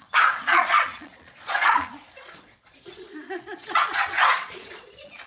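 Dogs barking excitedly in play: a handful of short, loud barks, with a quicker run of higher yelps in the middle.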